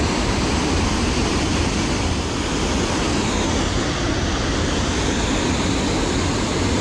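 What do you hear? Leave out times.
Steady rush of river water pouring over a low-head dam and running through rocky shallows.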